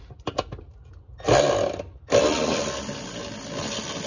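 A cordless power driver spinning a 10 mm socket to back out a mounting bolt: a short burst, a brief pause, then a steady run of about three seconds with a thin motor whine. A few light clicks of the tool come before it.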